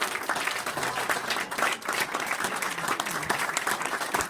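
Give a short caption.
A small group applauding, a dense steady patter of hand claps that starts suddenly and keeps up throughout, with some clapping hands close by.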